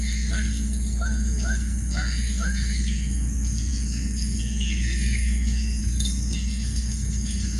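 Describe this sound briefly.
Tropical riverbank ambience: a steady chorus of crickets or similar insects with a continuous high buzz over a low steady rumble.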